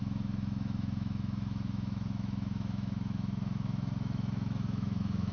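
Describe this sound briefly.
Wheel Horse garden tractor engine running steadily under load while it pulls a single-furrow plough through garden soil.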